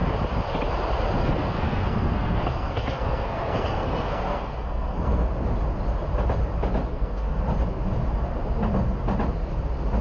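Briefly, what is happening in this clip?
Vale of Rheidol Railway narrow-gauge steam train running, heard from an open-sided carriage: a continuous rolling rumble and rattle of the carriages on the line.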